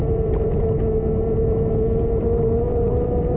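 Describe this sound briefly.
Riding noise on a bicycle path: heavy wind rumble on the camera microphone with a steady whine that creeps slightly higher in pitch.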